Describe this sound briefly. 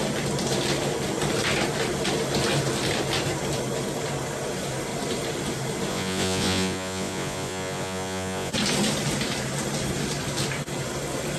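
Shower water running steadily in a tiled shower while hair is washed.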